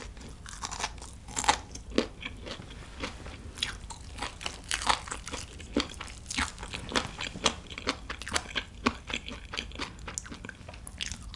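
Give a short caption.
Crunching and chewing of a crispy fried chicken drumstick close to the microphone: many sharp, irregular crunches of the battered skin as it is bitten and chewed.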